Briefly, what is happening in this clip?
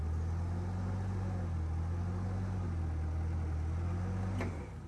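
Datsun forklift's engine running, revs rising and falling as it works.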